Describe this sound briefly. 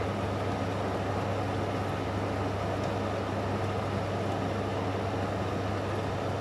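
A stockpot of chicken stew boiling hard on a lit gas burner: a steady rushing noise with a constant low hum.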